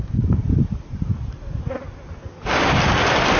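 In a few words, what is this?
rain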